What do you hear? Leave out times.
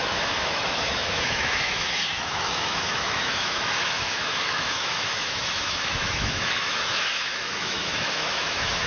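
LMS Princess Coronation Class steam locomotive 6233 'Duchess of Sutherland' running into a station, a steady loud hiss of steam from its cylinder drain cocks over the sound of the train.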